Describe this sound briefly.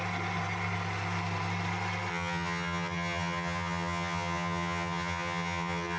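Techwood countertop jug blender running at a steady speed, its motor humming evenly as it blends a jar of liquid eggnog mixture.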